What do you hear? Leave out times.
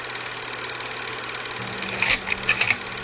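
A small machine running with a fast, even clatter over a low hum.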